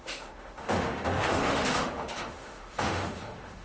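Metal up-and-over garage door being pushed, knocking and rattling: a sharp knock, then a longer scraping rattle for about a second, then another knock near the end.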